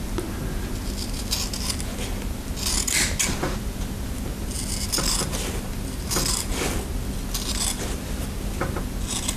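Sharp utility shears cutting through sheet foam: a run of short, faint snips, the loudest about two and a half seconds in.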